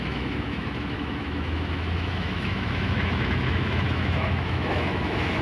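Slow-moving freight train: a covered hopper wagon rolling past over the crossing, with the low steady drone of the GE U20-C diesel-electric locomotive, which grows louder about one and a half seconds in.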